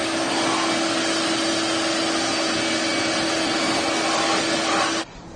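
Vacuum cleaner running with a steady whine over a loud rush of air. Its motor pitch rises briefly as it spins up at the start, and the sound cuts off suddenly about a second before the end.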